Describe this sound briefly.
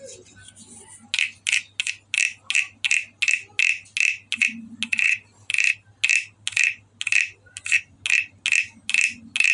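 Small hand-held wooden croaking frog (frog guiro) played with its wooden stick.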